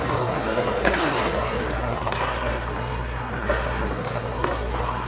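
Scattered sharp clicks and knocks, the loudest about three and a half and four and a half seconds in, over a steady low hum and room noise.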